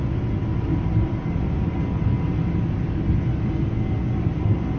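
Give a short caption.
Cabin noise of a Boeing 747-400 climbing after takeoff, heard from a window seat over the wing: the General Electric CF6-80C2 turbofans and the airflow make a deep, steady rumble. A few faint steady tones hum above it.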